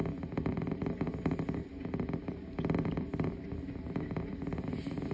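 Freight train of covered hopper cars rolling past: a steady rumble with rapid clattering of wheels on the rails. A sharp knock comes right at the end.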